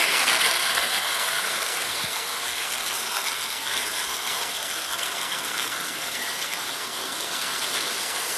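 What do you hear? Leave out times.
Prewar American Flyer tinplate O gauge toy train running on three-rail track: a steady mechanical clatter of wheels and gearing that swells louder several times as the train passes near.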